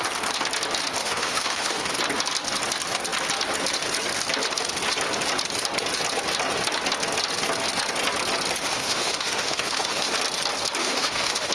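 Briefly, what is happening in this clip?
Hail and heavy rain pelting down, a dense, steady clatter of countless small impacts with no let-up.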